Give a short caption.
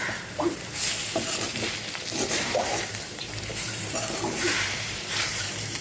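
Scrambled egg and onion masala frying in a metal kadai while a metal spoon stirs and scrapes it around the pan in irregular strokes, over a steady sizzle.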